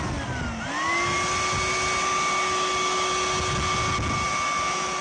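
Siemens 1000 W vacuum cleaner motor running on a test after repair: a steady whine with a few clear tones. Its pitch sags about half a second in, then quickly climbs back and holds.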